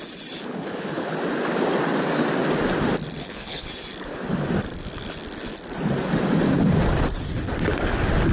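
Steady rush of a river running over rocky riffles. Four short, high hissing zips come from the fly rod, line and reel as line is worked. From about three quarters of the way in, low rumbling wind buffets the microphone.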